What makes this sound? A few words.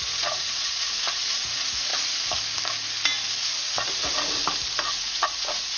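frying rice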